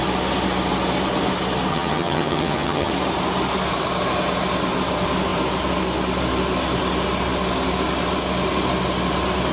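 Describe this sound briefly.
Steady drone of a C-130 Hercules's turboprop engines heard inside the cockpit, broken by a few brief silent gaps.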